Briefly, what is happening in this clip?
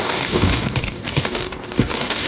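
Paper takeout bags rustling and crinkling as hands reach in and pull out the food, with many quick, irregular crackles and clicks.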